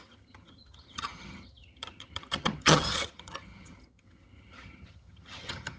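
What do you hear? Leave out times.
Short runs of a cordless DeWalt driver backing out T30 Torx body-panel bolts on a Can-Am Spyder RT, between clicks and knocks of hands and tools on the plastic panels.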